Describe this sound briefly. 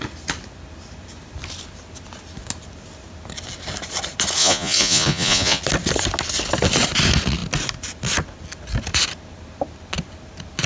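Hands rustling and scraping cardboard packaging as a thin paper card is worked out of a toy's cardboard box. The noise comes in two long stretches of dense scratchy handling.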